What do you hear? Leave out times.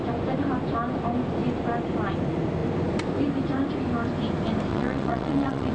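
Boeing 787-8 airliner cabin noise during the climb after takeoff: a steady, loud rush of engine and airflow, with a few sharp clicks.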